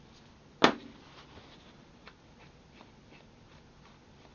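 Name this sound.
cloth wiping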